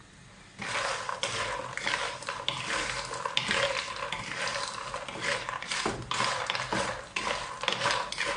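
Wooden spatula stirring crisp fried dough pieces (kadu mudu) in a nonstick pan: a dense rattle and scrape of the pieces knocking against each other and the pan, starting about a second in. The pieces are being tossed to coat them in thickened sugar syrup.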